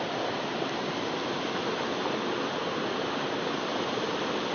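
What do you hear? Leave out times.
Steady rush of a rocky river, with white water pouring over a small waterfall and rapids.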